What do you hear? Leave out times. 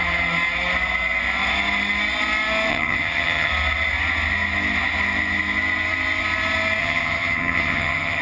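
Racing pickup truck's engine heard from inside the cab at full race pace, its note rising and falling over and over with throttle and gear changes, over a constant hiss of wind and road noise.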